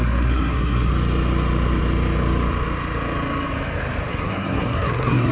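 Motorcycle engine running under way. The engine note eases off about two and a half seconds in and picks up again near the end.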